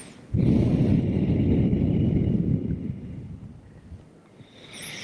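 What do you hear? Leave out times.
Slow, deep breathing close to the microphone, two breath cycles.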